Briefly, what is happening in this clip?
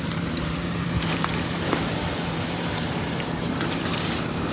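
Grapevine leaves rustling and brushing against the phone as it is pushed through the vines.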